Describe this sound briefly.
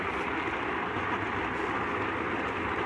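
Walnut peeling machine running steadily: its electric-motor-driven drum tumbles green-husked walnuts against the grater-lined tank under a water spray.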